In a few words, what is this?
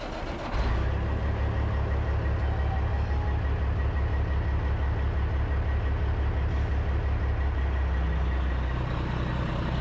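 truck engine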